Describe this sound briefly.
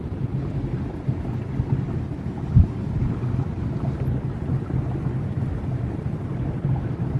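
Steady low rumble of wind on the microphone outdoors.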